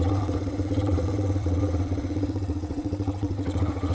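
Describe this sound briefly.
Kawasaki KZ200 (Binter Merzy) single-cylinder four-stroke engine running while the chopper is ridden.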